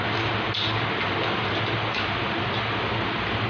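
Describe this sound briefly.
Mouth sounds of chewing food by hand: scattered wet clicks and smacks.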